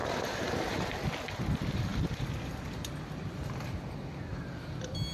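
Wind buffeting the microphone over the low rumble of a bicycle's tyres rolling on a concrete road, with a few light knocks from the bike.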